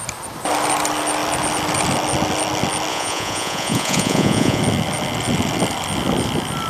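Radio-controlled model airplane's motor droning steadily in flight overhead, with uneven low rumbling noise growing from about halfway through.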